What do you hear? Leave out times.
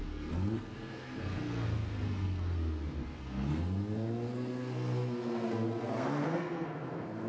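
Volkswagen Scirocco 2.0 TSI turbocharged four-cylinder, APR Stage 1 tuned, through a Milltek Sport non-resonated turbo-back exhaust, accelerating hard through the gears.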